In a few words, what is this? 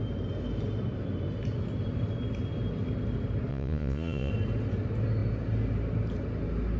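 rumble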